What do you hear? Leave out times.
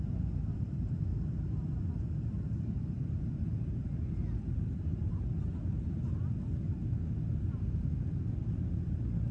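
Steady loud cabin rumble of a Boeing 777-300ER's GE90 jet engines and airflow as the airliner climbs out after takeoff, heard from a window seat.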